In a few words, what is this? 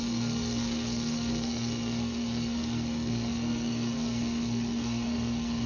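dog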